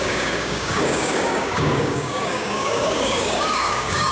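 Radio-controlled touring cars racing: a mix of small electric motors whining, rising and falling as the cars speed up and brake.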